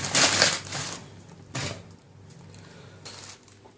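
Thin plastic bag stretched over a cooking pot crinkling and rustling under a hand, loudest in the first second, with one more short rustle about two seconds in, then only faint rustles.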